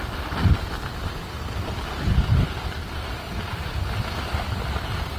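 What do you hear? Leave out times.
Skis sliding and scraping over groomed piste snow in a steady hiss.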